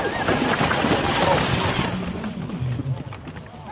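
A single pony's hooves and the wheels of its marathon carriage splashing through shallow water, a dense churning of water that fades out after about two seconds.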